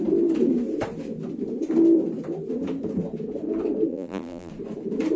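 Racing pigeons cooing: low, warbling coos that run on and overlap, with a few faint clicks.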